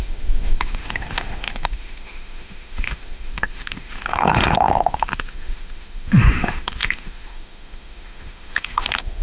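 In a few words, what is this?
underwater gurgling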